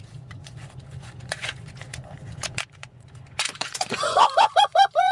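A cheap plastic Rubik's cube clicking and grinding as its faces are twisted. About three and a half seconds in it bursts apart with a crack, breaking into pieces, and loud, high-pitched cries of surprise follow at once. A low hum of the car runs underneath.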